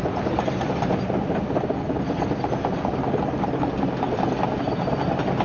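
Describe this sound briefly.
Heavy diesel excavator engines running steadily, a constant low hum with a dense metallic clatter over it.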